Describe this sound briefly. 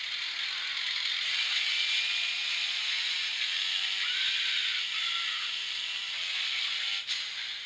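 Horror film soundtrack heard through a TV speaker: high, wavering tones that glide up and down, with a few brief dips.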